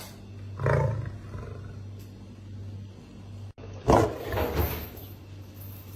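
White lion roaring twice: a shorter call about half a second in, then a louder, longer roar a little after three and a half seconds in. A steady low hum runs underneath.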